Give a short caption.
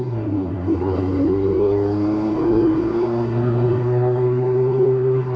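Honda CRX's high-compression B20 four-cylinder engine pulling under way, heard from inside the cabin.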